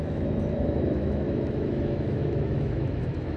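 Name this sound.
train engine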